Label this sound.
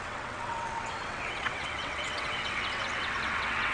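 bird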